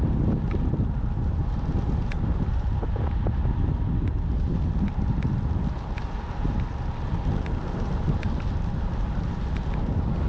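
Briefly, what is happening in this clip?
Wind buffeting an action camera's microphone on a moving road bike: a heavy, steady rumble, with a faint steady hum and scattered light ticks through it.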